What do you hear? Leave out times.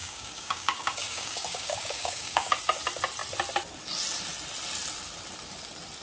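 Beef, cabbage, carrot and potato sizzling as they are stir-fried in a steel wok.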